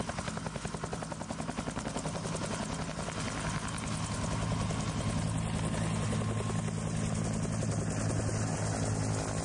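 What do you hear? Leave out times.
Bell UH-1 Huey helicopter running: the fast, steady beat of its two-blade main rotor over a turbine whine.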